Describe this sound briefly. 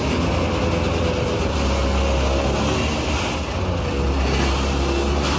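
Engine of a loaded dump truck running and revving repeatedly as it is worked into position.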